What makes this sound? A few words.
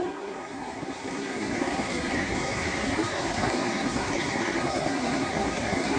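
train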